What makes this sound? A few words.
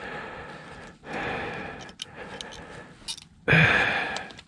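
breathing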